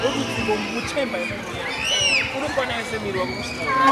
Christuskirche, Hamm, Germany - Yes Afrika Festival bells...
… a further mix of bells and Festival sounds…. … it’s the Yes Afrika Festival 2014…